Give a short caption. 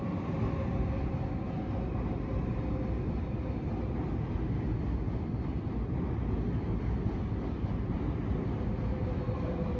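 Kawasaki R188 subway train running slowly into the station, with wheel and track rumble and electric motor whines falling in pitch as it slows.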